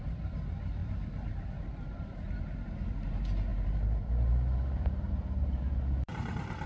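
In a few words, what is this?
tractor engine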